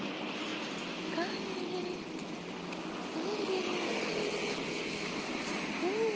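Steady road-traffic noise from a beachfront street, with faint distant voices now and then.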